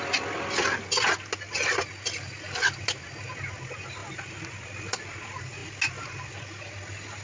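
Chicken and soyabean curry simmering in a pan: faint scattered pops and clicks over a low steady hum, with a sharp click about five seconds in and a louder one about a second later.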